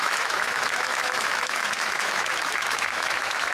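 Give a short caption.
Crowd in stadium stands applauding, a dense steady clapping.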